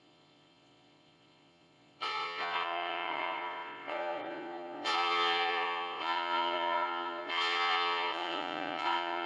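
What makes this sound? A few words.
church bell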